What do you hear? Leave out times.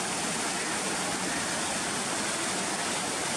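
Floodwater of the Koshi River at danger level rushing and churning past the barrage, a steady, even rush of water.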